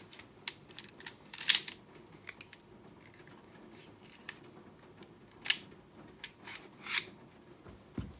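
Sharp metallic clicks and short scrapes of a WE P38 gas blowback airsoft pistol's steel and metal parts being worked by hand as the magazine is drawn out of the grip, the loudest click about one and a half seconds in. A soft low thump near the end as something is set down on the mat.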